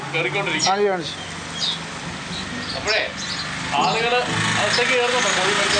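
A steady low engine hum from a running vehicle with street traffic, with men talking over it.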